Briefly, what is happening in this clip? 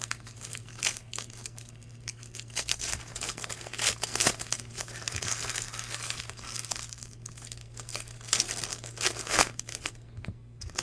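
Foil wrappers of Panini Prizm football card packs crinkling as they are torn open and handled, in spells with short pauses, along with the cards being sorted. A steady low hum runs underneath.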